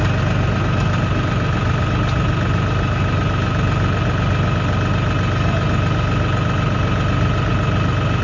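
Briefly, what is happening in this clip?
Compact diesel tractor engine idling steadily.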